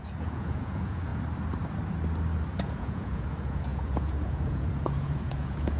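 Steady low rumble of a vehicle engine running, with several sharp pops of a tennis ball struck by rackets.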